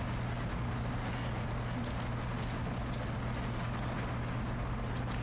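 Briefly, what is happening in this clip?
Steady loud hiss over a constant low electrical hum.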